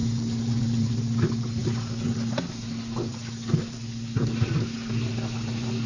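Tap water pouring into a steel bowl of boiled goat meat in a stainless-steel sink, with hands rubbing and turning the wet chunks and a few short knocks and splashes against the bowl, over a steady low hum. The meat is being washed in cold water after parboiling.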